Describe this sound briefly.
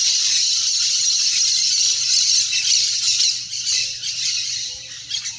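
Yellow-faced parrots giving rapid squawks and chattering calls.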